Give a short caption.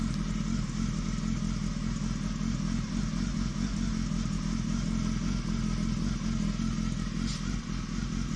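Honda Hornet 250's inline-four engine idling steadily through an aftermarket Akrapovič-style replica slip-on muffler.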